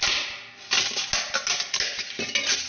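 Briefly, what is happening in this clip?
A styrofoam cup being broken up by hand: a run of irregular sharp cracks and snaps with crackling in between as the foam splits into small pieces.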